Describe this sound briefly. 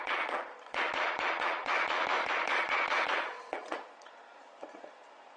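Wooden mallet striking an antique steel hollow punch to cut overshot card wads from a paper plate on a wooden block.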